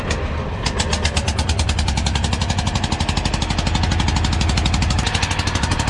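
Small wooden fishing boat's engine running, picking up about half a second in into a rapid, even chugging beat as the boat gets under way.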